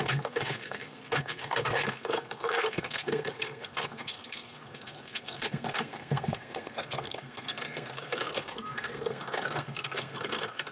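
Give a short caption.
Dense, irregular clicks, taps and rattles of hands working on a PC case: handling the metal case and taking out a case fan with a screwdriver.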